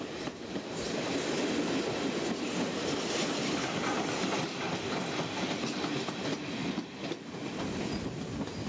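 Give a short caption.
Heritage railway carriage running on the rails, its wheels clattering, heard from an open carriage window.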